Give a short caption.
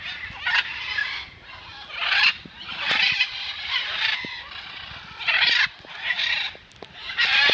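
Macaws squawking.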